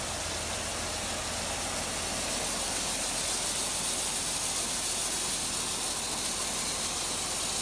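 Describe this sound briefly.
Mahindra 475 DI tractor's four-cylinder diesel engine running steadily, driving a thresher through its PTO, with the thresher's machinery running.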